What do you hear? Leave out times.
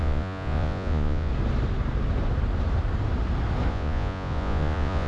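A car driving along a road: steady low road and tyre rumble with wind noise, holding an even level throughout.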